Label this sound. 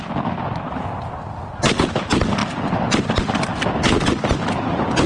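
shotgun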